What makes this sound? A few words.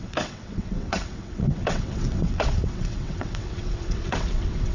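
chopping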